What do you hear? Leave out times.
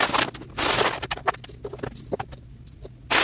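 Handling sounds of stiff white board being laid on a wooden desktop and fitted into a wooden picture frame: scattered clicks, taps and short scrapes.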